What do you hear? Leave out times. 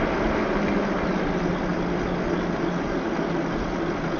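Riding noise on an electric bike.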